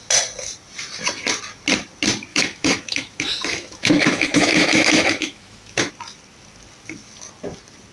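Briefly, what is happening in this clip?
Boiled zobo (roselle hibiscus) leaves squelching as they are squeezed by hand to press out the juice.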